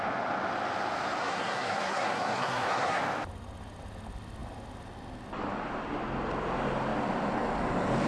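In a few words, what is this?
car engine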